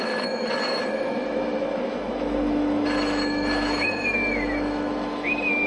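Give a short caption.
Telephone bell ringing in the British double-ring pattern.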